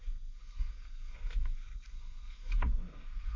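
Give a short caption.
Muddy water sloshing and splashing around a fallen Suzuki DR650 SE as it is dragged and lifted upright, with irregular knocks and scrapes from the bike being handled. A constant low rumble lies under it.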